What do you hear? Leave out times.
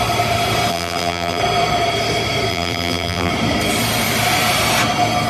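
Beer canning line running: empty cans travel along a conveyor into the rotary filler, a steady mechanical clatter with several high whining tones.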